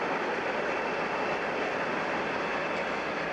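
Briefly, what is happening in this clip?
British Rail Class 47 diesel locomotive, with its Sulzer twelve-cylinder engine, passing at the head of a train. Its engine and wheels make a steady, even noise.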